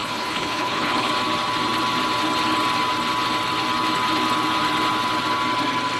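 Benchtop mill-drill's spindle motor running steadily at about 1,000 RPM, a constant whine over a low hum, spinning an edge finder.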